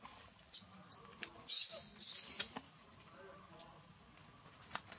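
Baby macaque giving a series of short, shrill squeals, loudest and closest together in the first half, with a fainter one near the end.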